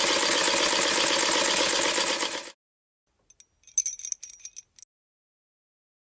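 Sewing machine running at speed in a fast, even rhythm of stitches, stopping abruptly about two and a half seconds in. About a second later come a few brief, bright metallic jingles of bangles clinking on a moving wrist.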